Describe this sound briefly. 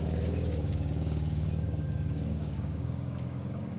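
A motor vehicle engine running and revving, its pitch rising and falling.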